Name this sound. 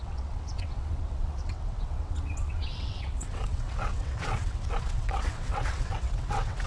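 dog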